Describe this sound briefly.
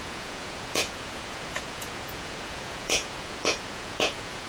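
Flintknapping: sharp clicks of a knapping tool striking a piece of Rainy Buttes stone. One strike, a faint tick.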